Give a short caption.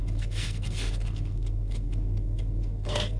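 Rice being spread and pressed by hand into a cooking pot: soft, scattered rustles and scrapes over a steady low hum.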